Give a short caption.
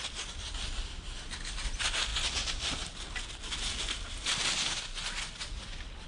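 Dry sticks snapping and clattering as they are broken by hand and stacked into a teepee of kindling, with dry fallen leaves crunching and rustling; many sharp cracks at irregular intervals.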